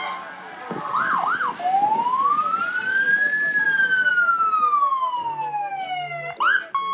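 Fire engine siren sounding as it passes: two quick whoops, then one long wail that rises and slowly falls, ended by another quick whoop. A steady siren tone starts up right at the end.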